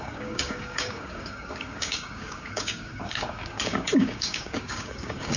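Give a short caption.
Close-miked eating sounds: wet chewing and lip smacks heard as scattered sharp clicks.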